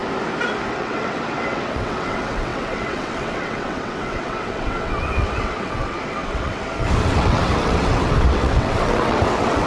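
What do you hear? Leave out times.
Strong wind buffeting the microphone over the steady rush of jet airliner engines.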